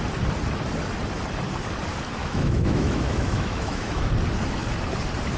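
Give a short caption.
Steady low rumbling and rushing noise that swells and fades.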